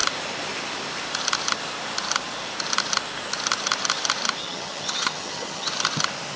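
Camera shutters firing in rapid bursts, runs of quick clicks coming again and again every second or so.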